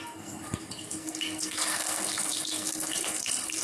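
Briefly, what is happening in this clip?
Batter-coated chicken satay skewers deep-frying in hot oil in a kadai.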